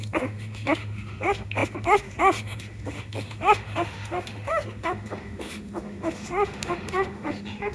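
Newborn Labrador Retriever puppies squeaking and whimpering: a string of short, high, arching cries, about two or three a second.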